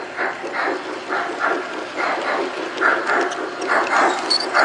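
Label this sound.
model train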